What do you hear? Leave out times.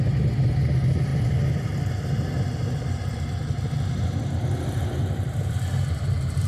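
Modified cars' engines rumbling at low speed in a slow street cruise, with some revving.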